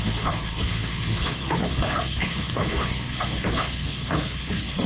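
Wooden spatula stirring and scraping chopped onions, curry leaves and green chillies around a nonstick wok in irregular strokes, over a steady sizzle of the onions frying in coconut oil as they are sautéed until transparent.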